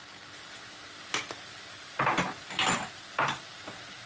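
Small plastic spice jar of dried chili shaken over a cooking pot: a sharp click, then a couple of short rattling shakes, and another click near the end.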